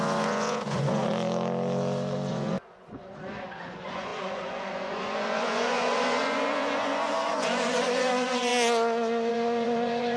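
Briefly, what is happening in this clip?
Two rally cars at full throttle on a tarmac stage. First a classic rally saloon powers out of a corner.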